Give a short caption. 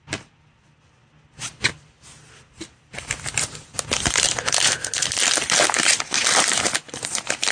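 A few light taps.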